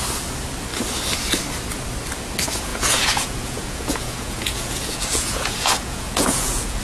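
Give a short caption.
Glossy catalog pages being turned by hand.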